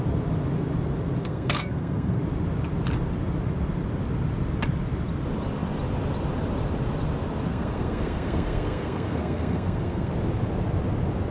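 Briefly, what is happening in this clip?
Steady surf and wind noise.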